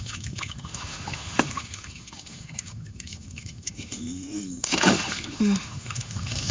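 Seawater trickling and splashing against a small boat as a wet gillnet is hauled in over the gunwale, with a few sharp knocks, one about one and a half seconds in and a couple about five seconds in.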